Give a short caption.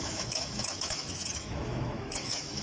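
Automatic wire bending machine at work, feeding and bending steel wire.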